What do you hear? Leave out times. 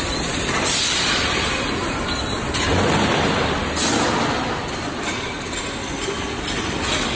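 Factory machinery running around a heating tunnel's mesh-belt conveyor: a steady, loud, noisy rumble.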